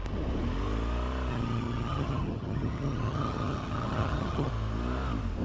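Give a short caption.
Motorcycle engine running and being revved several times, its pitch rising and falling.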